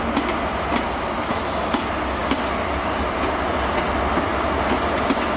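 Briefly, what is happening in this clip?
GWR Class 43 High Speed Train passing, its Mark 3 coaches rumbling over the rails with scattered clicks from the wheels crossing rail joints.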